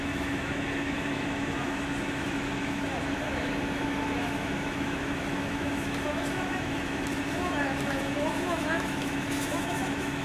moving in between noises from various ventilations and air conditioners, in the yard behind UNI hotel
(SD702, Audio Technica BP4025)